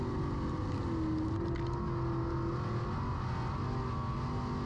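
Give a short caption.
Semi late model race car's V8 engine running hard and without a break, its pitch climbing and falling as the car accelerates and backs off.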